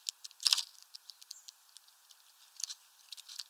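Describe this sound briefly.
Common starlings pecking at sunflower seeds and husks on a feeder tray: a dense, irregular run of sharp beak taps and clicks with rustling of husks.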